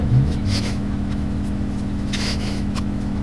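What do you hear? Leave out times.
Steady low hum with scattered faint clicks and taps from gloved hands handling a MacBook Pro logic board and its battery flex cable.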